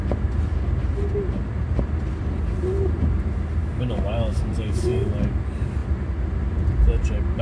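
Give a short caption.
Steady low rumble of road and engine noise heard inside the cabin of a driving Infiniti Q50 Red Sport 400.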